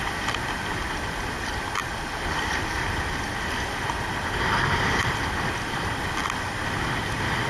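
Wind and rough, choppy sea water, with four short sharp clicks spread through it.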